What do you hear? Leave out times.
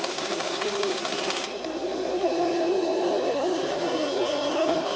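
Ingersoll Rand air impact wrench hammering steadily as it drives the forcing screw of a ball joint press, pushing a rusty ball joint out of its steering knuckle.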